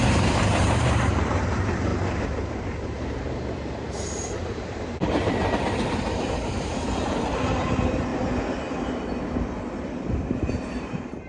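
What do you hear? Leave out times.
BNSF freight train's locomotive air horn sounding a long chord.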